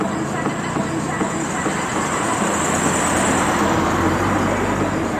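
Road traffic noise, with a vehicle passing along the road that grows louder about halfway through and rumbles lower toward the end.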